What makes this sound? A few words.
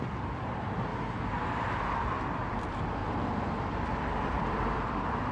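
traffic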